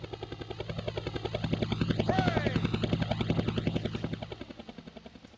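Helicopter passing over: the rapid, even chop of its rotor blades swells to a peak midway and fades away near the end, with a brief whine that glides in pitch at the loudest point.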